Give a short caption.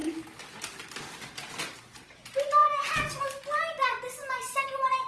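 A young girl's voice, squealing and talking on and off without clear words, with crinkling and tearing as a small blind-bag packet is opened by hand.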